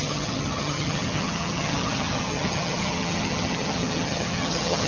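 Single-deck bus engine running steadily as the bus drives through deep floodwater, with water rushing and splashing around its wheels and sides. Louder from about a second in.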